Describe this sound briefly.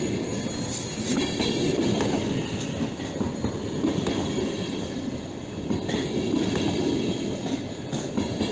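Double-deck electric multiple-unit train running alongside the platform at close range.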